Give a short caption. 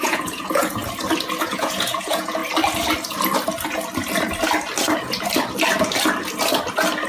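Water running from a faucet into a bathroom basin while a bulldog laps at the stream, making many quick, irregular splashes.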